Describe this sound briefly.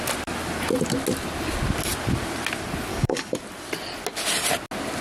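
Raw pig intestines and daikon being handled by hand in a metal cooking pot: scattered soft knocks and wet squelches over a steady background hiss.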